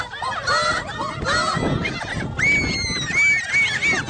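A group of Maasai women singing a high-voiced chant together, many short calls rising and falling in pitch and overlapping.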